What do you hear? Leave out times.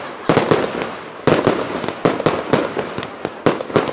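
Aerial fireworks bursting overhead.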